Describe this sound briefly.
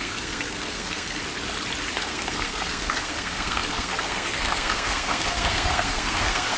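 Water trickling and splashing down a newly built sandstone rock cascade into a pond, growing steadily louder as the pump-fed flow works its way down the stones for the first time.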